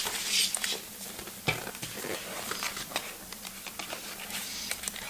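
Clear plastic cover-on-cover being handled on a hardcover notebook: soft rustling and sliding of the plastic, with a few light taps.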